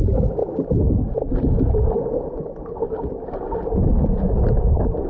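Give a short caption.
Muffled gurgling and sloshing of water heard with the microphone underwater, a churning wash that rises and falls without letting up.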